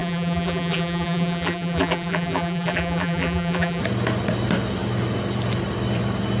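Gloved fingers tapping on a large glass Nutella jar and its plastic screw lid: about a dozen quick, uneven taps over roughly three seconds, over a steady low hum.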